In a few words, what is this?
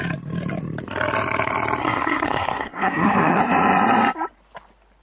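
tiger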